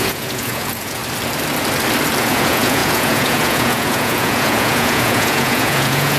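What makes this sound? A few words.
rain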